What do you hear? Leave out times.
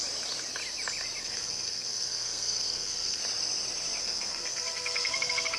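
Outdoor insect chorus: a steady high-pitched insect drone.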